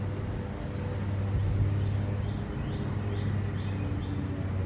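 Steady low motor hum with a small bird giving five short chirps, about two a second, starting a little before halfway.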